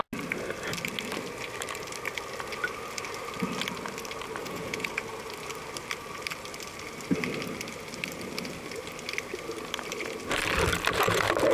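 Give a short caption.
Sea water splashing and sloshing against the microphone of a camera moving at and below the surface, in irregular bursts.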